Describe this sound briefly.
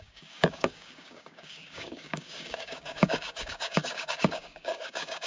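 Toothbrush scrubbing the gunked-up mesh of a Yanmar 186D tractor's hydraulic/transmission strainer in a tub of diesel.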